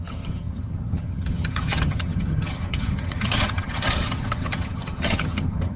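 Cat licking its paw and face while grooming, a run of small wet clicking and crackling licks that are densest between about a half and five seconds in, over a steady low hum.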